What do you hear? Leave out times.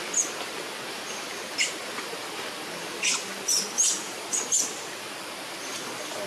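A scatter of short, high-pitched animal chirps.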